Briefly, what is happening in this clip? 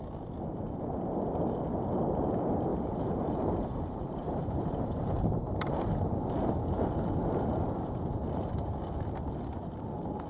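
Mountain bike riding fast down a dirt trail: a steady rumble of tyres on dirt and wind rushing over an action camera's microphone, with a few sharp knocks.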